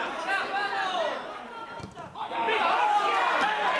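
Several people shouting and talking over one another, unintelligible, with a short break about halfway through.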